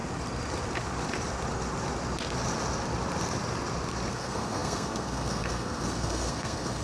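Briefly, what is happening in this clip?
Black Cat Bellagio Fountain, a ground firework fountain, spraying sparks with a steady hiss broken by scattered crackles and sharp pops.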